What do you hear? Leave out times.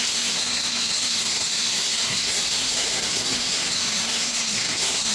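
Electric garage door opener running as a sectional garage door rolls open along its steel tracks: a steady motor hum under a continuous mechanical rattle. It starts and stops abruptly.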